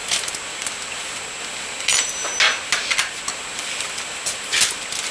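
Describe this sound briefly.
Scattered light metal clicks and taps from a T-handle wrench spinning loosened bolts out of a plastic engine cover, a few at a time with gaps between, over a faint steady high whine.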